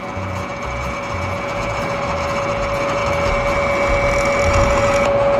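Drill press running with a steady motor whine while a twist drill bores into a tin-plated copper bus bar, the cutting noise growing louder as the bit works into the metal.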